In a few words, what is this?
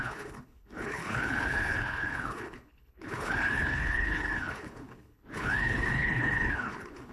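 sewing machine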